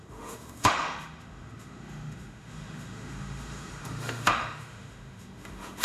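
Kitchen knife cutting a peeled potato into large pieces on a bamboo cutting board: three sharp knocks of the blade striking the board, a few seconds apart.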